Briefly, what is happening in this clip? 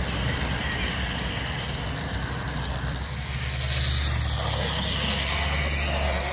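Model LNWR 'DX Goods' 0-6-0 locomotive running along garden railway track: a steady low hum and rumble of the running train.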